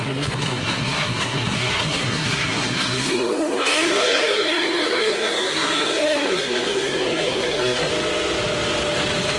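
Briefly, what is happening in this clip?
Nickel Plate Road 765, a 2-8-4 Berkshire steam locomotive, blowing its chime whistle in two long blasts, each sliding up in pitch as it opens. The rumble and clatter of the passing train fill the time between the blasts and after them.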